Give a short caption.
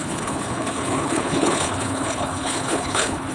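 Steady whir of an induction cooktop running under a stainless steel saucepan, with a few sharp clinks of the metal lid and a wooden spoon against the pan.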